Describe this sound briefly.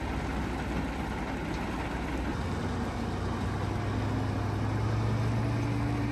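Mobile rock crushers working: diesel engines running with the steady, dense rumble of stone going through the crushers.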